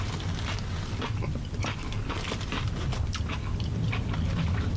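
A person chewing a mouthful of sandwich and fries, with small wet mouth clicks scattered throughout, over a low steady hum.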